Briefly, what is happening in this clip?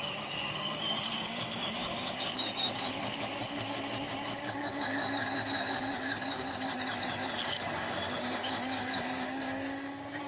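Radio-controlled scale Mercedes G-Class driving, heard from onboard: a steady motor and gear whine whose pitch rises and falls with speed.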